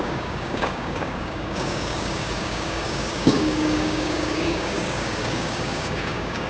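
Aerosol cleaner spray hissing in one long spray from about two seconds in until near the end, washing spilled engine oil off the underside of the engine. A short knock about three and a half seconds in, followed by a brief steady ringing tone.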